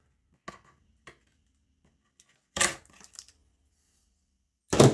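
Cardboard packaging being pried open with a knife: a couple of faint clicks about a second in, a louder scraping crackle near three seconds, and a sharp knock about five seconds in.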